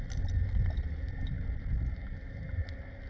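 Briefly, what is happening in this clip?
Underwater ambience picked up by a camera in its waterproof housing: an uneven low rumble of water moving against the housing.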